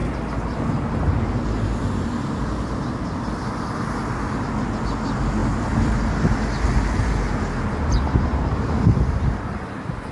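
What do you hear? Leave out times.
Street traffic ambience: vehicles passing on a nearby road.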